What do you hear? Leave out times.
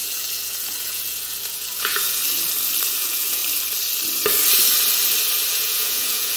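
Seasoned pieces of meat laid into hot oil with onions in an aluminium pot, sizzling and frying.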